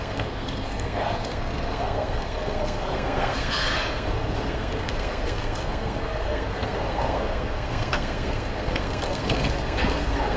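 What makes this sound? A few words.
background noise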